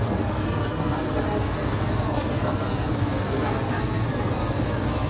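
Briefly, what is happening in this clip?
Fire engine's engine running with a steady low drone, with faint voices and a few light clicks in the background.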